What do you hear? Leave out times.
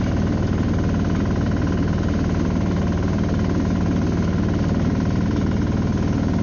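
Compact rice combine harvester running steadily as it cuts ripe rice, heard from the operator's seat: a loud, even engine and machinery drone.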